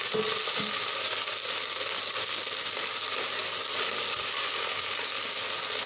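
Chopped onion and garlic sizzling as they soften in hot olive oil in a stainless steel pot: a steady high hiss with scattered small crackles. A silicone spatula stirs them, scraping the pot now and then.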